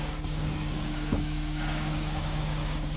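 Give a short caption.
Carpet steam-cleaning extractor wand hissing as it sprays and sucks up water, over the steady hum of the cleaning machine.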